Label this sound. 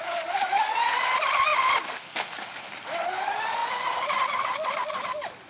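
rc boat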